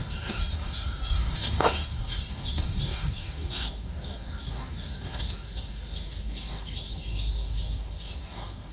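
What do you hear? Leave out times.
Small birds chirping in quick, high, falling notes throughout, over a faint low rumble.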